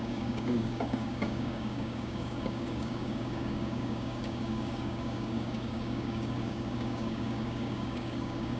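Steady low mechanical hum, like a kitchen appliance fan running, with a few faint light taps as soaked rice is tipped and scraped from a plastic bowl into a pan of boiling dal.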